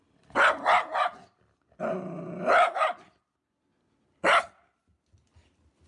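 Shiba Inu barking: three quick barks about half a second in, a longer drawn-out bark a little later, then one more sharp bark.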